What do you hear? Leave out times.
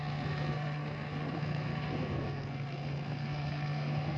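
A New Holland 640 tractor's diesel engine runs under steady load, driving a thresher through its power take-off, with the thresher's drum and blower going continuously.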